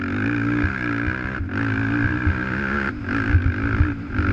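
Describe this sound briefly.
Racing quad's engine at race throttle, its pitch rising and falling as the rider works the throttle and gears over the dirt track. Short knocks from the rough ground run through it.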